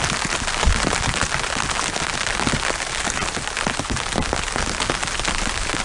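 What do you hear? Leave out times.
Rain pattering on the fabric canopy of a fishing brolly shelter: irregular drops tapping over a light hiss.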